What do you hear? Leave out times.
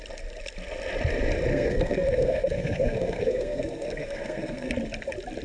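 Muffled underwater water noise picked up by a submerged camera: a low rushing and sloshing of water with scattered faint clicks.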